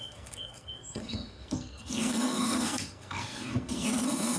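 Lie-Nielsen No. 62 low angle jack plane pushed twice along the edge of a board, each stroke about a second long, shearing off a thin shaving. The strokes start about one and a half seconds in, after a little handling of the plane.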